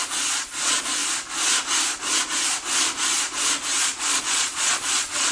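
Hand sanding block rubbing back and forth on the wooden rim of a bağlama bowl, a dry scratchy hiss in an even rhythm of about three strokes a second. The rim is being levelled at a slight outward angle so the soundboard will seat on it.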